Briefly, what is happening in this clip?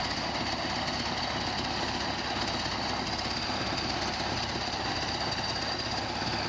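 Diesel engine of a tractor-bulldozer running steadily with a fast, even clatter as the machine drives.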